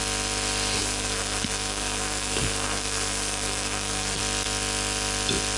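Steady low electrical mains hum, with a few faint clicks scattered through it.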